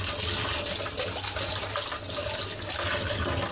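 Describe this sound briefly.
Tap water running into a stainless steel sink while dishes are washed by hand in soapy water, with frequent small knocks and clinks of a plastic cup and utensils against the sink.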